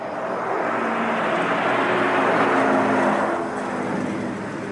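Audience applauding, swelling to a peak partway through and then dying away.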